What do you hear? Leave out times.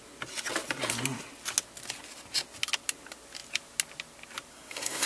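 Irregular light clicks and rattles of plastic parts and wiring connectors being wiggled by hand around a 2004 Volvo XC90's automatic gear shifter. The shifter is being checked for a loose connection because it will not go into or out of Park.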